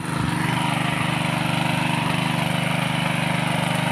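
Honda GX200 single-cylinder four-stroke engine on a power weeder running steadily with an even, fast pulse while its rotary tines till the soil.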